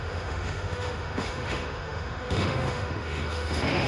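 A steady low engine drone, with loud clanks of steel parts about two and a half seconds in and again near the end.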